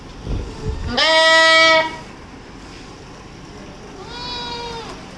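Young livestock bleating in a pen of goat kids and lambs. One loud, long bleat comes about a second in, and a quieter, higher-pitched one near the end, with a brief low thump just before the first.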